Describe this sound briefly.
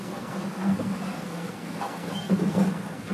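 Auger boring machine running steadily with a low hum as the cutter breaks through into the pit, with soil and clods crackling and scraping as they are pushed out.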